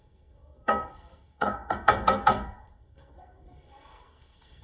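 A sharp knock about a second in, then a quick run of about six sharp clicks with a ringing tone, from kitchen items being handled off-camera.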